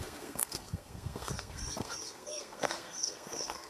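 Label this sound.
bird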